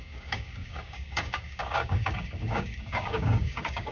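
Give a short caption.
Irregular clicks, taps and knocks of hand work on a car dash, fitting a headlight switch, over a low steady hum.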